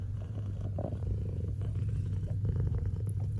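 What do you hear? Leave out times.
Nursing mother cat and her suckling kittens purring: a steady low rumble that swells and eases, with a few faint clicks.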